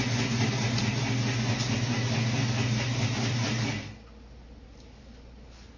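Electric ice-crushing machine running as it shaves ice for gola, a steady motor hum under a harsh grinding noise, stopping suddenly about four seconds in.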